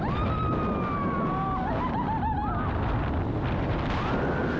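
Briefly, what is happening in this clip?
Wind rushing and buffeting over the microphone on a moving roller coaster, with riders screaming over it.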